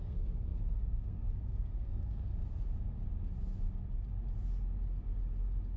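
Steady low rumble of a car driving, heard from inside the cabin, with three faint brief hisses in the middle.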